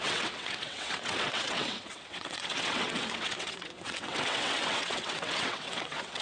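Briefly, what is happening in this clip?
Clear plastic bag rustling and crinkling in swelling waves as a fishing net is handled in and out of it, with a few sharp crackles.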